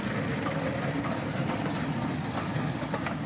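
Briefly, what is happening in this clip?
Steam-hauled passenger train's coaches rolling past at close range, their wheels clicking over the rail joints.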